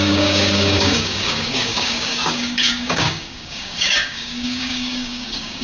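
Automatic rebar stirrup-bending machine humming steadily, stopping about a second in. A few sharp knocks follow, the loudest about three seconds in.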